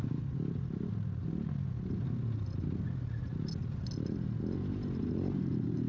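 Motorcycle engine running steadily, with a short clatter of sharp metallic clicks about three and a half seconds in.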